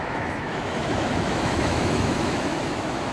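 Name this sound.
surf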